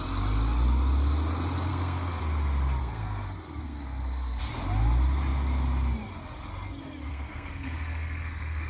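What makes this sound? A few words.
wheel loader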